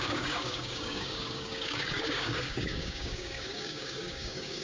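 Water gushing and splashing, with a louder surge at the start and another about two seconds in.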